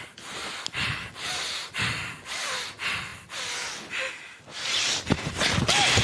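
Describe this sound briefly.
A man breathing hard, with gasps and wordless vocal noises, amid scuffing footsteps and a few sharp knocks.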